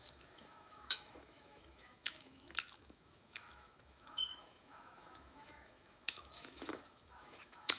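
Close-up mouth sounds of eating corn on the cob: biting into the kernels and chewing, with a scatter of short sharp clicks and smacks, the loudest about seven and a half seconds in.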